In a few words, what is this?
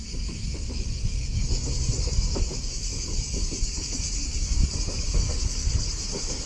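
insects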